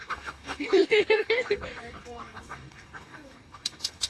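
Domestic ducks quacking: a quick run of about six loud quacks about a second in, then quieter calls.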